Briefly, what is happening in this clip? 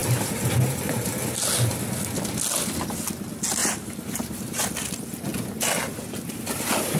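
Engine machinery on a concrete pour runs steadily.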